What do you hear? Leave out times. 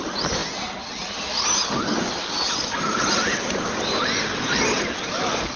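Large brushless RC cars driven hard, their motors whining up and down in pitch with the throttle, over a constant dense rush of noise with frequent knocks.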